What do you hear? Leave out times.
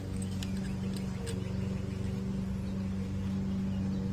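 A steady low hum made of several held pitches.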